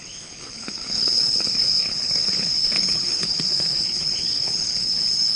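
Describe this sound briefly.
Forest insects keep up a steady high-pitched buzzing chorus that swells and fades several times. Scattered sharp clicks and knocks sound over it, bunched in a few clusters.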